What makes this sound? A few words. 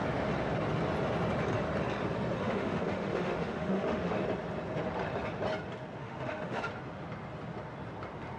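tram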